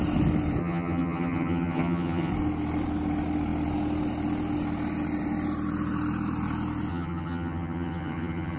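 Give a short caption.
Swaraj 744 XT tractor's three-cylinder diesel engine running steadily while working a rotavator through the field.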